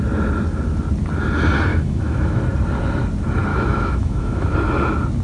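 A person breathing hard through the nose in short, even breaths in and out, each with a thin whistle.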